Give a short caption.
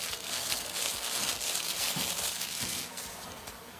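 Rustling and crinkling handling noise with a few light clicks as a new cam chain is picked up and worked over a Kawasaki jet ski engine block.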